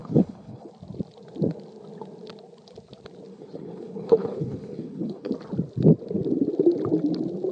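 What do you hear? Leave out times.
Muffled underwater sound picked up by a phone sealed in a waterproof case: low churning and gurgling of water with frequent knocks and clicks against the case.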